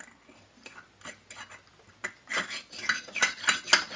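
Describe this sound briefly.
Metal parts clinking and scraping together by hand: a Minarelli two-stroke cylinder being shifted and fitted against a steel bar.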